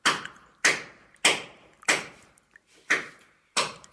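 Loud, regular hammer blows from masons' construction work, about one and a half a second, each a sharp thud that dies away quickly.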